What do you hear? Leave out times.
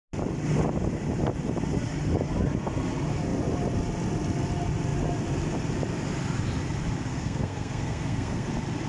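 Small Honda motorcycle engine running steadily while riding, with road and wind noise.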